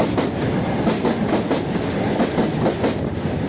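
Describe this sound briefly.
A loaded freight train behind a diesel locomotive approaching and passing close by.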